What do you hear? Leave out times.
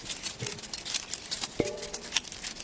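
Food-preparation handling sounds: a knife cutting through long sticks of rice cake (tteok), plastic wrap crinkling, and the sticks being knocked together as they are stacked. It comes as a run of irregular clicks and taps.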